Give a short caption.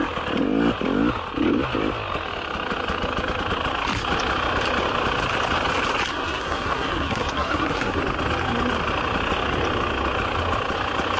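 300 cc two-stroke TPI enduro motorcycle ridden slowly on a technical trail.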